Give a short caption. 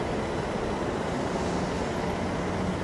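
Steady roar of an Airbus A321 airliner's jet engines on final approach.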